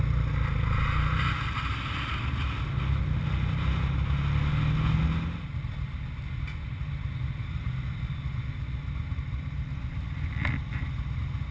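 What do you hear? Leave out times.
Motorcycle riding with wind noise on a helmet camera.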